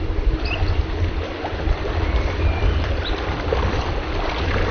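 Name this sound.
lake waves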